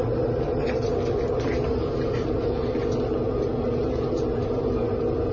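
Steady low mechanical hum and rumble from the kitchen, with a few faint clinks as a slotted spoon works in the pot and lifts chicken pieces onto a plate.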